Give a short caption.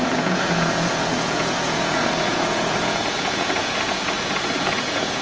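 Print-finishing machinery running: a steady, dense mechanical noise of paper-handling machines at work, with no pause.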